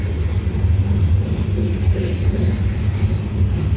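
Loaded coal hopper cars rolling past on steel wheels: a steady, dense rumble of wheels on rail.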